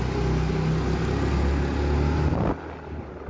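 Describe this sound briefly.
Scooter engine running under way, its pitch climbing slowly as it gathers speed.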